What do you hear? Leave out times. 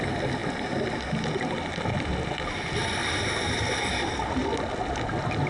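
Scuba diver's regulator breathing heard underwater through a camera housing.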